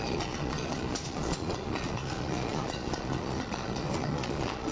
Briqueterie Le Croc, Les Rairies, France - Briqueterie Le Croc - Brick & Ceramic factory
Various noises within the brick factory. The tinkling sound is caused by broken bricks falling off a conveyer belt.